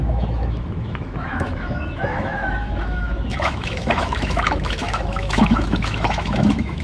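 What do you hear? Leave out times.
Water splashing in a metal basin as whole pumpkins are washed by hand.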